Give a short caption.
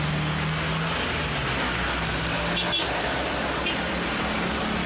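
Airbus A320's twin jet engines running as the airliner touches down and rolls out along the runway.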